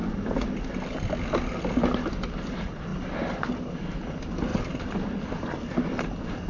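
Specialized Fuse mountain bike riding along a dirt forest trail: a steady rumble of the tyres rolling, with frequent sharp clicks and knocks as the bike rattles over bumps.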